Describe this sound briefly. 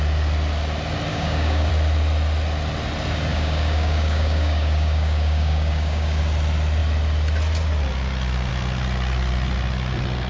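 1972 International Harvester B276 diesel tractor engine running steadily under load at full throttle while pulling a disc harrow, with the harrow's discs scraping through sandy soil.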